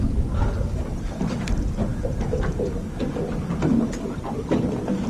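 Steady low rumble of wind and water around an aluminum fishing boat, with a few faint clicks.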